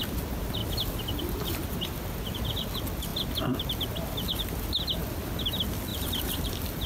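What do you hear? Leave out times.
Six-day-old chicks peeping.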